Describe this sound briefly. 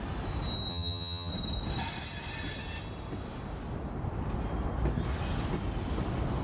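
Freight cars of a slow-moving Union Pacific train rolling past: a steady rumble of wheels on rail.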